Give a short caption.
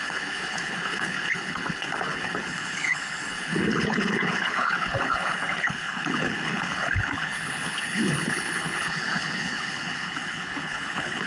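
Underwater ambience through a dive camera's housing: a steady hiss with scattered sharp clicks and crackles.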